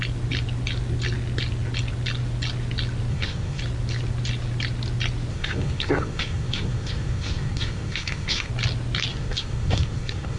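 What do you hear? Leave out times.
Red deer grazing and chewing close to the camera.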